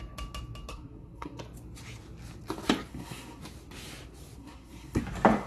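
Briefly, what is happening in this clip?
Protein powder scooped from a plastic tub into a glass blender jar.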